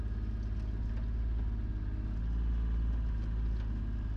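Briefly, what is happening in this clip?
Volvo EC25 mini excavator working.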